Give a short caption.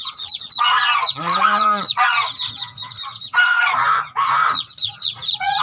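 A brood of newly hatched Muscovy ducklings peeping continuously, many rapid high calls overlapping.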